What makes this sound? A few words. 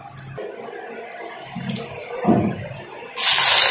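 frying oil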